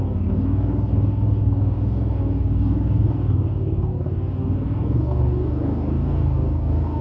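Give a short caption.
Can-Am Outlander 800 XT ATV's V-twin engine running through an HMF Swamp XL slip-on exhaust while riding.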